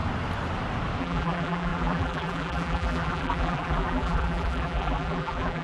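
Steady highway traffic noise: a constant wash of tyre and engine sound with no single vehicle standing out, the level holding even throughout.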